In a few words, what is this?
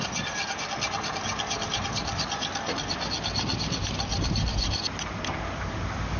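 knife scraping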